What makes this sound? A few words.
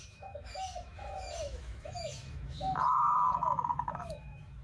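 zebra dove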